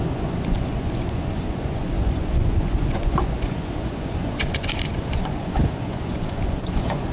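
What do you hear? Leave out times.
Birds at a seed-filled window feeder: scattered sharp taps and knocks as they peck and land on the tray.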